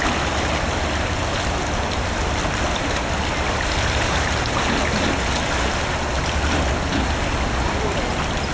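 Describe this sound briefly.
Water pouring over a small river weir, rushing and churning steadily into the river below, with a low rumble underneath.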